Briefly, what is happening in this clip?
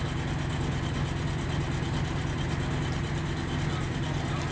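A fishing boat's engine running steadily, with scattered knocks from work on deck.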